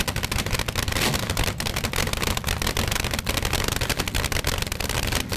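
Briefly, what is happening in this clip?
Several supercharged front-engine dragster engines running on nitromethane, idling together with a loud, steady, rapid crackling cackle.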